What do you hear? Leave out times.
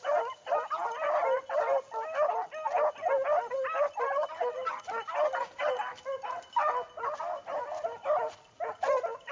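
A pack of beagles baying and barking in full cry while running a rabbit, many voices overlapping.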